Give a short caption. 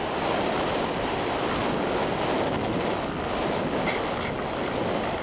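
Steady rushing wind noise on the microphone of a camera riding on a flying model paraglider.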